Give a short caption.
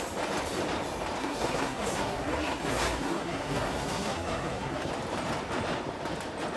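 Sydney Trains electric passenger train passing over a railway viaduct, its wheels clattering over the rail joints.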